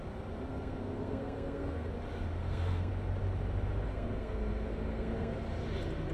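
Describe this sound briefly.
Car engine accelerating from a stop, heard from inside the cabin, its pitch climbing through the gears and dropping at each upshift. The exhaust has just been repaired, so there is no exhaust leak noise.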